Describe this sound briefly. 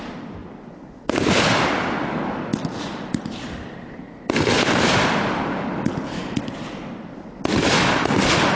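Aerial fireworks bursting overhead. Each sharp bang fades away in a trail of small pops.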